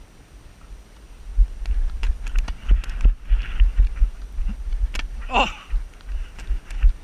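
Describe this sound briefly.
A tennis rally heard through a head-mounted action camera: thumping from the player's running steps and head movement, with sharp racket-on-ball hits.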